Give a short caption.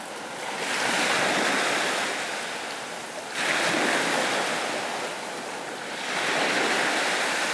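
Sea waves breaking and washing up a sandy shore.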